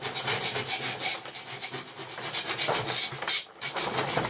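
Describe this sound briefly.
Irregular scraping and rubbing with small clicks and knocks as old electrical wiring is handled and worked loose across the boat's floor.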